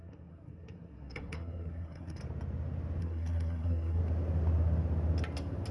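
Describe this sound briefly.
Steel spanners clinking and scraping against a motorcycle's rear axle nut and chain adjuster as the nut is worked, in scattered sharp clicks.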